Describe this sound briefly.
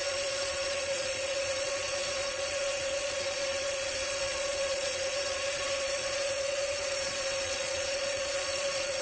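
Hand-held rotary cutting machine for jewellery running steadily with a high, even whine, its cutter working on a gold pendant to cut a design into it.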